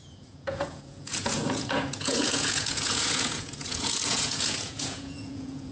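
A clear plastic packaging bag crinkling and crackling as it is handled and pulled off a packaged figure part. It starts about half a second in with a few sharp crackles, grows denser, and dies away near the end.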